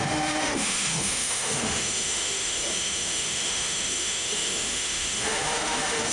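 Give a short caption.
Automatic suction-fed paper feeder running, with a steady hiss of air from its suction and blowing system as sheets are lifted and fed.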